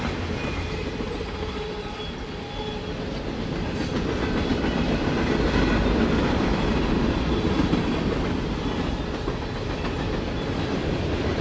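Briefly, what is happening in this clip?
A Norfolk Southern mixed freight train's cars roll past close by: tank cars, covered hoppers and a gondola, with a steady rumble and the clacking of steel wheels over the rail joints.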